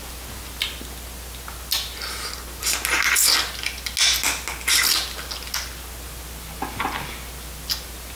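Boiled blue crab shells being cracked and picked apart by hand, with the meat eaten: scattered sharp clicks and crackles and chewing, busiest about two and a half to four and a half seconds in.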